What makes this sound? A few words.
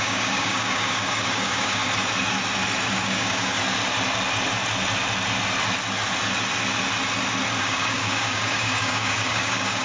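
car engine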